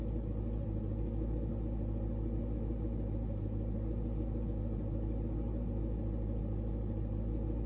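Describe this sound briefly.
Exhaust of a 2002 Camaro SS's LS1 V8 idling with a steady low rumble.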